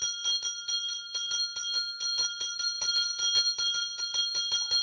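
A brass temple hand bell (ghanta) rung continuously during the puja. The clapper strikes about six times a second, keeping up a steady, high, metallic ringing.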